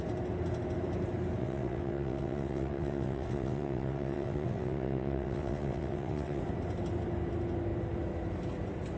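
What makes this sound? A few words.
bus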